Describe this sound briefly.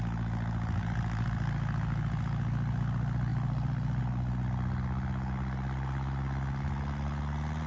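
Isuzu cab-over wrecker's engine running hard under load as its wheels spin and dig into deep sand.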